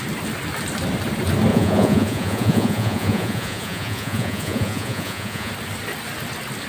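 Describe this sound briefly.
Steady rain falling on a wet brick-paved courtyard, an even hiss.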